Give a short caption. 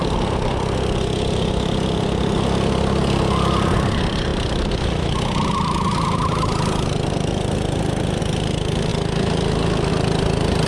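Small petrol go-kart engine running steadily.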